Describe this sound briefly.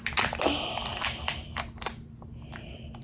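Foil wrapper crinkling and tearing as it is peeled off a plastic Kinder Joy egg by hand: irregular clusters of sharp crackles with short pauses between them.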